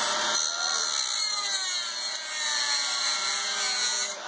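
Handheld rotary tool with a small abrasive disc grinding plexiglass (acrylic). It makes a steady rasping grind, and its whine slides gradually lower in pitch from about half a second in until near the end.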